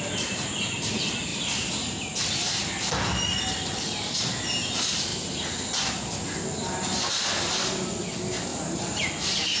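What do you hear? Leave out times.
Open-air background hiss dotted with short sharp clicks and a few stronger knocks.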